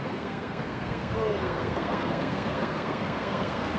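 Sea waves washing and breaking against rocks, a steady rush of surf.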